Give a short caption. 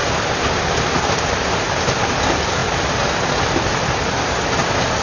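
Steady rain falling, an even hiss with scattered faint drop ticks.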